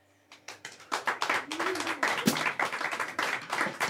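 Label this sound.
audience applause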